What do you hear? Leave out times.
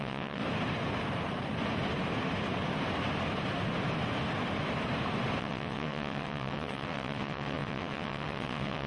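Fast river water rushing over rocks in a steady, even noise.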